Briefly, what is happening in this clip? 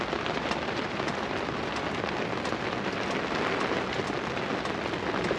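Steady rain falling on a boat's tent cover and windshield: a dense, even hiss with single drops ticking through it.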